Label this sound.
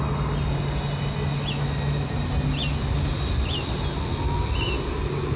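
tram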